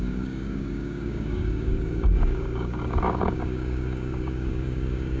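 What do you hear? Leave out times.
Sport motorcycle engine idling steadily, its pitch rising and falling now and then, with a low rumble and scattered knocks on the helmet-mounted camera.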